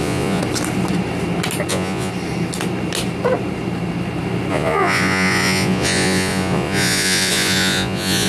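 Clear plastic DVD disc trays being handled: several sharp clicks and taps in the first few seconds, then short plastic squeaks and two breathy rushes of rubbing noise, over a steady low hum.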